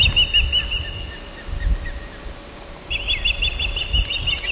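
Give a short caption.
Osprey calling.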